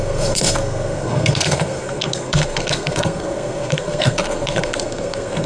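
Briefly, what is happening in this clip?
Computer keyboard typing: irregular runs of keystrokes.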